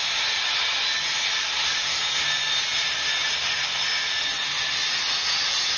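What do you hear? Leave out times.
Handheld electric angle grinder grinding steel, its disc running steadily against the metal without a break.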